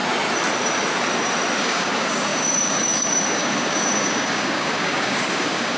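Steady rushing background noise with no distinct events, and a faint thin high-pitched tone over it for a few seconds.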